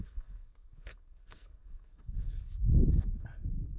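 A hiker breathing hard while stepping over granite boulders, with a few sharp clicks of a trekking pole's tip on the rock. A low rumble of wind on the microphone swells to its loudest about two and a half seconds in.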